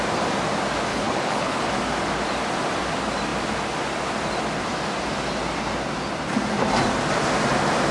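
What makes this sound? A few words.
ocean surf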